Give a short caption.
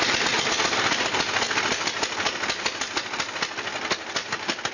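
Small vertical-shaft lawn tractor engine bursting into life and running flat out, with its governor frozen and stuck at high revs: a runaway engine.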